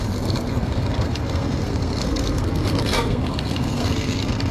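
Steady low rumble of background machinery with light clicks, and a brief rasping scrape about two and a half seconds in.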